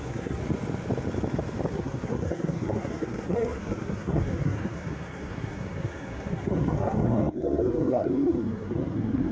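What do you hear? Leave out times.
Wind buffeting the microphone over the rush of breaking surf on the beach, a loud gusty rumble.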